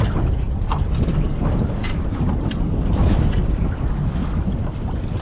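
Wind buffeting the microphone on a small boat at sea, with waves washing and a few short sharp knocks; the sound cuts out for an instant near the end.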